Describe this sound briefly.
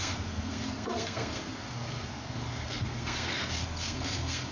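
Paintbrush stroking milk paint along white oak Windsor chair spindles.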